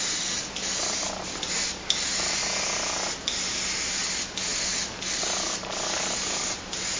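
Airbrush spraying paint onto a fabric shirt: a hiss of air and paint that stops and starts in short bursts, breaking off briefly about once a second.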